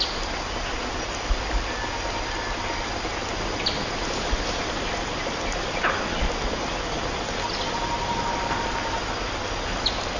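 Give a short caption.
Steady hiss like running water, with scattered faint chirps and clicks throughout.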